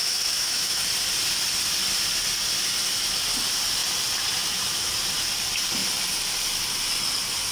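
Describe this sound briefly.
Raw chicken pieces sizzling in hot oil in a wok with garlic, onion and ginger.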